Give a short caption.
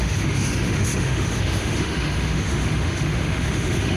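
Steady low outdoor rumble at an even level, with no clear distinct events.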